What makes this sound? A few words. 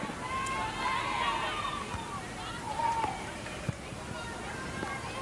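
shouting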